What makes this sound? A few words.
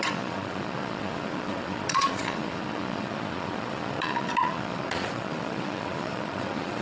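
spoon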